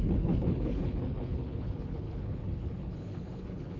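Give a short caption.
Loaded autorack freight cars rolling past on the rails.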